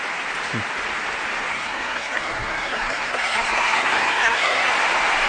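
Large arena crowd applauding, the applause swelling about halfway through.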